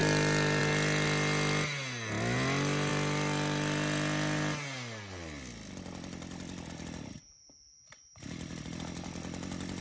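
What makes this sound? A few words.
brush cutter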